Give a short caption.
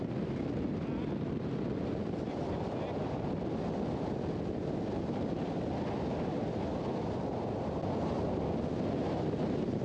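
Heavy wind noise on the microphone from a bass boat running flat out at about 65 mph, over the steady sound of its Mercury 200 HP Pro XS four-stroke outboard running near wide-open throttle at around 5,800 rpm.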